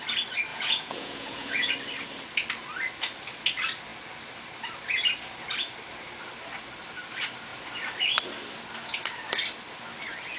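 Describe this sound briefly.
Birds chirping and calling in short scattered bursts over a steady hiss of rain.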